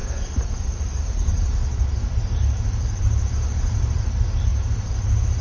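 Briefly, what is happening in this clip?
Steady high-pitched insect chorus over a low rumble.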